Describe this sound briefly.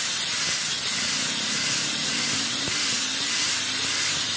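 Electric angle grinder running with an abrasive disc pressed against a steel knife blade, grinding it: a steady high hiss of disc on metal, unbroken throughout.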